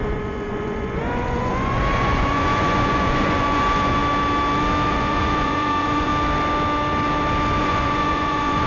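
Small electric pusher motor of a Skysurfer RC glider whining in flight, with a steady rush of air noise. Its pitch steps up about a second in as the throttle is raised, then holds steady.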